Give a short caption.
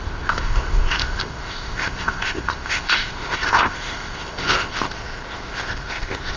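Wooden parts of a rubber-band ping pong ball shotgun being handled and worked: wood scraping and sliding on wood with scattered light clicks, and two sharp clicks.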